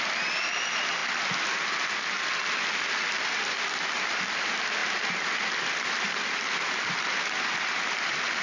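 Large arena crowd giving a standing ovation: steady, sustained applause.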